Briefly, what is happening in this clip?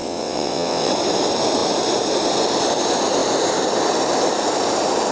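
Penta Colour Fountain ground fountain firework spraying sparks.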